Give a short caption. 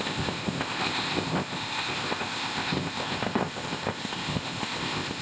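Wind rushing over a bicycle-mounted camera's microphone while riding, with road and tyre rumble on a wet road and a few brief knocks.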